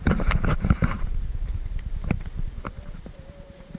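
Footsteps on a rocky dirt trail: irregular steps and knocks over a low rumble of wind on the microphone, thinning out in the second half. A faint thin wavering tone near the end.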